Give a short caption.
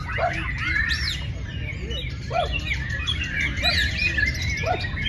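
A dense chorus of many caged songbirds chirping and whistling over one another, short rising and falling notes packed together with no break.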